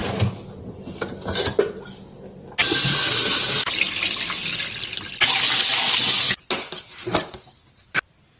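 Kitchen faucet running into a glass coffee carafe, filling it. The flow is turned off suddenly about six and a half seconds in, and a few short knocks follow.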